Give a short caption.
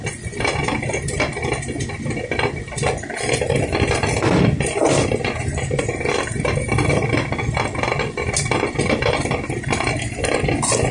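Spice shakers and containers being handled over a bowl of raw chicken.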